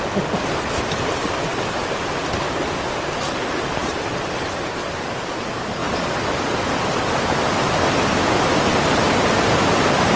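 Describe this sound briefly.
Shallow brook rushing over rocks in a riffle.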